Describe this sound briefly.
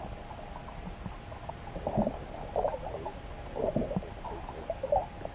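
Underwater sound heard through a submerged camera: irregular muffled knocks and clicks over a faint steady hiss.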